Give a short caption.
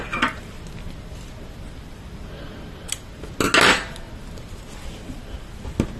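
Small scissors snipping a yarn tail at the edge of crocheted fabric.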